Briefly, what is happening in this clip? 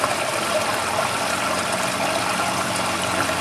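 Steady trickle of running water.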